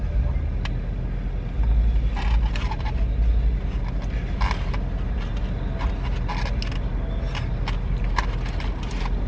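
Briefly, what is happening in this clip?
Close-up eating sounds: chewing and mouth clicks, with short scrapes and taps as food is picked out of a styrofoam takeout container, over a steady low rumble.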